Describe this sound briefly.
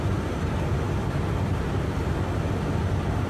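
Mesh-belt veneer dryer running: a steady, loud rushing noise from the machine.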